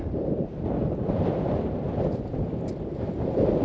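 Wind buffeting the microphone in a gusty low rumble. The microphone's wind buffer is fitted wrong, so the gusts come through strongly.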